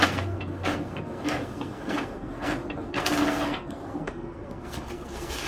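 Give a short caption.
Epson EcoTank ET-2550 inkjet printer printing a test page, its print-head carriage making repeated whirring passes back and forth.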